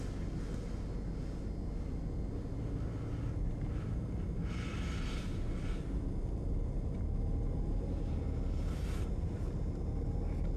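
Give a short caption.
Car driving at low speed, a steady low road-and-engine rumble heard from inside the cabin that slowly grows louder.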